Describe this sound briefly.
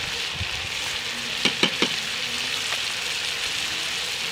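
Tomatoes, green chillies and onions sizzling steadily in hot ghee in a metal karahi, with a metal spoon clinking sharply against the pan.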